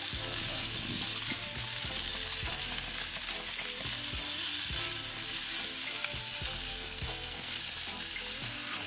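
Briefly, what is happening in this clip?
Chicken quarters sizzling steadily on hot grill grates.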